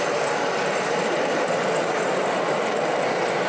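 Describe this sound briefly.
RC model mobile screening plant running steadily: small electric motors and drives with a fast, fine rattle, over the steady noise of a busy hall.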